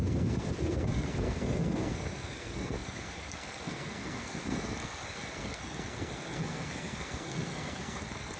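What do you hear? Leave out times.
Heavy hurricane rain falling steadily.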